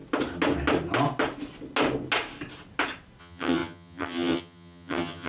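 Chalk writing on a chalkboard: a run of short, scratchy strokes and taps, with a few brief pauses.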